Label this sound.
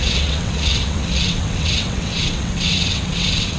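insect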